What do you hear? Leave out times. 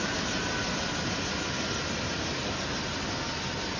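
Eurocopter AS355 Ecureuil 2 twin-turbine helicopter winding down after shutdown. The turbines' whine falls steadily in pitch and the rushing of the slowing main rotor gradually fades.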